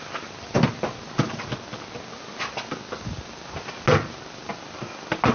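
Several separate knocks of a football (soccer ball) thrown at a basketball hoop, hitting and bouncing. The loudest and sharpest hit comes about four seconds in.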